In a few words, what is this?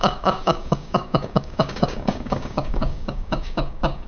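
laughter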